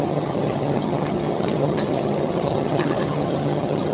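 Haggis slice and tattie scone frying in hot fat in a pan, sizzling steadily with many small crackles and pops.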